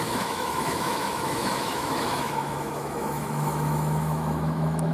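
An Avanti West Coast express train runs through the station at speed, making a loud rushing noise of wheels on rail with a high ringing tone. The noise fades about halfway through as the train clears, leaving a low steady engine hum.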